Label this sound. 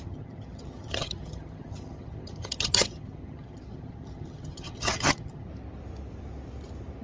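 drain fabric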